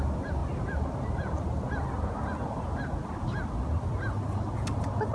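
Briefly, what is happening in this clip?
Geese honking.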